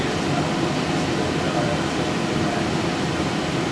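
Steady running noise of cinema projection-booth machinery: a 70mm film projector with its lamphouse cooling and ventilation, an even mechanical whirr with no breaks.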